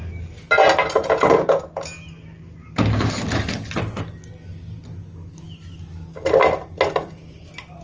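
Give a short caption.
Kitchen clatter of steel bowls and a metal pot being handled and knocked together, in three short bursts.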